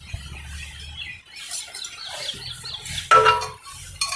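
Steel tumbler knocked against a steel plate: one sharp, ringing metallic clink about three seconds in, with fainter metal ringing near the start and near the end.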